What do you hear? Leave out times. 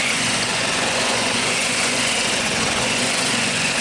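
TackLife 12-volt cordless mini reciprocating saw running continuously, its blade sawing through a clamped 4x4 wooden post.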